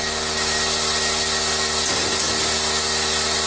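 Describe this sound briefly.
Milking-parlour machinery running steadily: the milking machine's vacuum system hums with a steady whine.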